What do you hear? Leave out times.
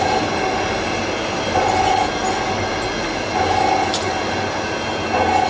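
Large metal lathe running with a big steel sleeve mounted. There is a steady machine noise.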